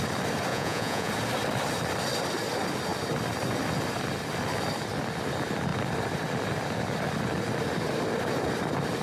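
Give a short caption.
Passenger train running along the track, heard from aboard.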